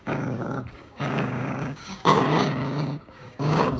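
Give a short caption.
Maltipoo puppy growling in play while tugging on a rope toy.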